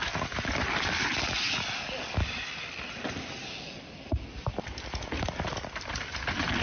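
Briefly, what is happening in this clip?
Downhill mountain bike passing on a dirt trail.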